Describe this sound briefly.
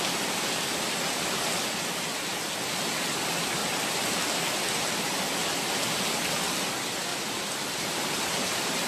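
Heavy-rain floodwater jetting up and cascading over concrete steps and channels in a steady rush.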